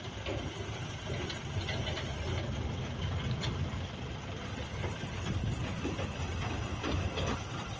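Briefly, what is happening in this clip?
Diesel engine of a transit concrete mixer truck running steadily at a distance, a low rumble with scattered faint clicks.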